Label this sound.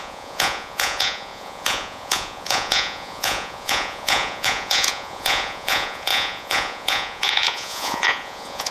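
anvil hammering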